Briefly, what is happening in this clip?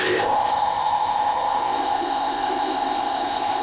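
Citizen Cincom L12 VII Swiss-type CNC lathe machining: a steady whine of spindles and cutting tools.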